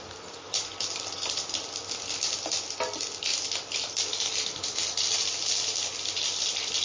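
Mustard seeds spluttering in hot oil in an aluminium kadai as the tempering takes: quiet for about a second, then a quick, dense crackle of popping seeds over a sizzle, growing busier toward the end.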